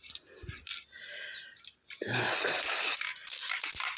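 Aerosol spray-paint can hissing in a burst about two seconds in, followed by a run of crackles and clicks.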